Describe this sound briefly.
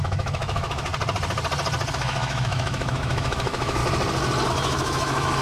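Robinson R44 helicopter flying a low pass: the fast, steady chop of its rotor over the engine's hum.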